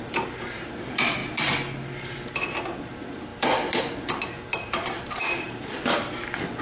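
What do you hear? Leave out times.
Steel hammer striking a torch-cut ball bearing on an Ingersoll Rand 242 air-compressor crankshaft held in a vise, knocking the bearing off. Sharp metallic clanks with a bright ring, in irregular clusters of one to three blows, well over a dozen strikes in all.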